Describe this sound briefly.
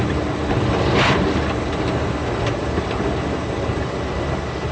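Limited express electric train running, heard from inside the carriage: a steady rumble of wheels on rails with a few sharper clacks and knocks.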